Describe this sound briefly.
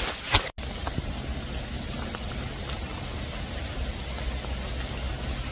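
Heavy rain falling steadily on ground and leaves.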